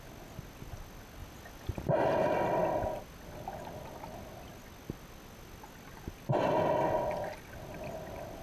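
Scuba diver breathing through a regulator underwater: two breaths about four seconds apart, each starting abruptly and fading away over a second or two.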